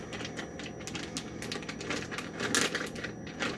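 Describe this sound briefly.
Plastic zip-top bag of raw chicken breasts crinkling and rustling as it is handled and opened and a breast is pulled out.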